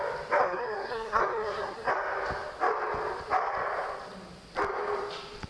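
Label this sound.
dog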